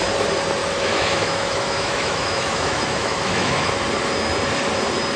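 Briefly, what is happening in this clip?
Bosch BGS21X320 bagless canister vacuum cleaner running steadily: an even rushing motor noise with a faint steady whine, broken by a few brief knocks as it is used on a hard floor.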